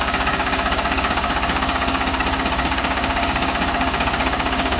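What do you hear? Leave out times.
Tractor diesel engine running steadily with a fast, even clatter.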